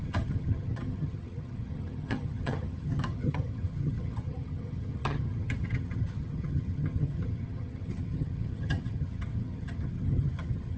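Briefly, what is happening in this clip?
Screwdriver clicking and scraping on the screws and sheet-metal back panel of an inverter arc welder as the exhaust fan's four mounting screws are taken out.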